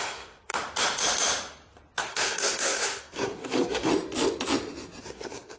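Farrier's rasp filing a horse's hoof wall as the shod foot is finished. It goes in a few long scraping strokes, then a run of quicker short strokes that fade away near the end.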